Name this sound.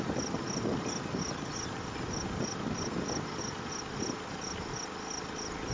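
cricket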